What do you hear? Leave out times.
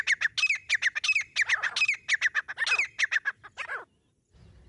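Grey francolins calling.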